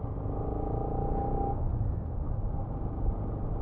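Motorcycle riding at steady speed: the single-cylinder engine of a Bajaj Pulsar RS200 under a steady rumble of wind on the microphone. A steady pitched hum sits over it for the first second and a half or so, then drops away.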